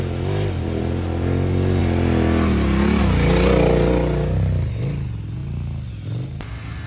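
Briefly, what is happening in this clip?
Adventure motorcycle engines revving hard, their pitch rising and falling as the bikes climb loose sandy trails, in several passes joined by abrupt cuts.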